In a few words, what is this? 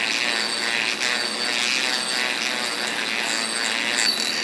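rotary tool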